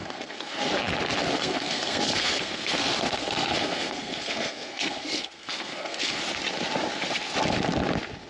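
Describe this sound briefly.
Irregular rustling and crackling, with a few sharp clicks, as a hunting blind's fabric and frame are handled during setup.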